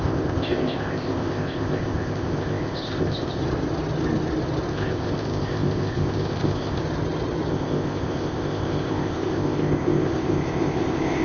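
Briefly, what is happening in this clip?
Class 50 diesel locomotive's English Electric 16-cylinder engine running as it hauls a train slowly past, growing louder as it draws near.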